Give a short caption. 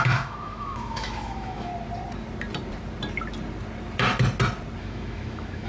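Boiled eggs and glassware clinking and knocking in a glass measuring cup of ice water and on a stone counter.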